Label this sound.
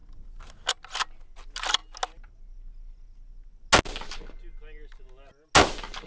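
rifle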